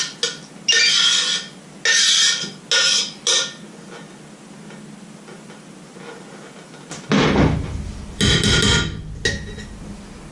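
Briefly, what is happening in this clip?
A metal spoon scraping and clinking against a steel cooking pot and a ceramic plate as food is served, in several short bursts.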